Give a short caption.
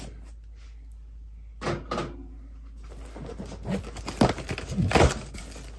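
Large cardboard shipping box being opened by hand: a few sharp knocks and scrapes of cardboard.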